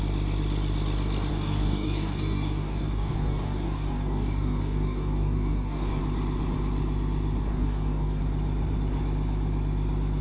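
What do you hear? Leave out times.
Fishing boat's engine running steadily at constant speed, a low, even hum that does not change.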